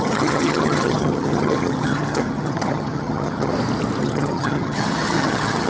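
Lake water sloshing and swirling as a man wades through the shallows.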